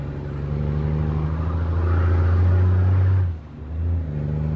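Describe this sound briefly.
Heavy truck's diesel engine heard from inside the cab, pulling hard under load.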